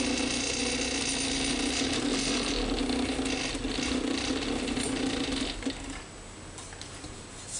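Stepper motors of a small Arduino-controlled photo robot head running with a steady hum through their gear drive, stopping about five and a half seconds in. A single short click near the end.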